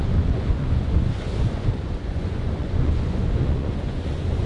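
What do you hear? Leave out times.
Strong wind buffeting the microphone with a heavy low rumble, over the rush of rough surf breaking against a rock jetty.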